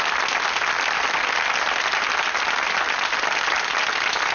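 Studio audience applauding steadily, many hands clapping at once.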